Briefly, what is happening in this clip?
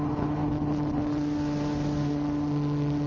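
Onboard sound of a radio-controlled airplane's motor and propeller running steadily and loudly.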